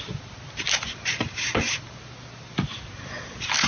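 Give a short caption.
Clear stamp on an acrylic block being tapped onto an ink pad and pressed onto cardstock on a stamping mat.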